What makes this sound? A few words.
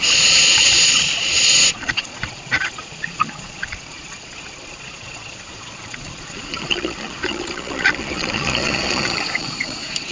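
scuba regulator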